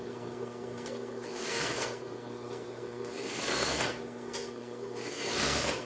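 Juki industrial sewing machine stitching in three short runs, each under a second, as sheer tricot is fed through a rolled-hem foot, with a faint steady hum between the runs.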